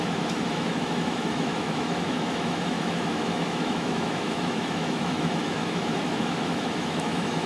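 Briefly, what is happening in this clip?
Power XL air fryer's fan running steadily.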